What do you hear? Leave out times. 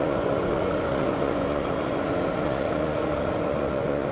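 ACA Banshee outdoor warning siren sounding its test signal, a steady chord-like tone whose pitch sags slightly.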